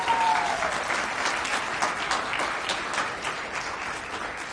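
Audience applauding, with one drawn-out voiced cheer over the first second; the clapping slowly dies away.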